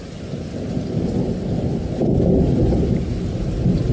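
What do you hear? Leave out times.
Recorded thunder and rain, part of the background soundtrack.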